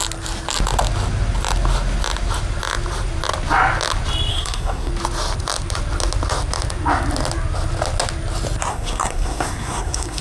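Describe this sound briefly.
A thick mat of sprouted foxtail millet, grown on a sack, being cut through together with the sack: irregular crunching snips and scrapes.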